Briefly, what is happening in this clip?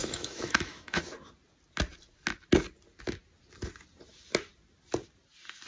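Lace bobbins clicking against one another as pairs are crossed and twisted in cloth stitch: irregular sharp clicks.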